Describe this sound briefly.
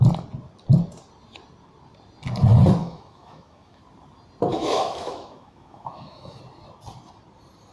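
Handling noises from unpacking a Kawai triple pedal unit: irregular knocks and clicks, with a few longer rustles and scrapes of cardboard and plastic wrapping.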